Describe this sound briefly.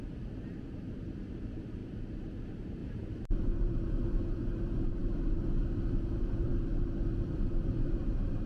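Boeing 777-300ER cabin noise on descent: a steady rumbling jet and airflow noise.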